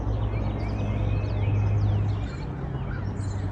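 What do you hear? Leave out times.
Small songbirds chirping: many quick falling chirps, overlapping throughout, over a steady low hum.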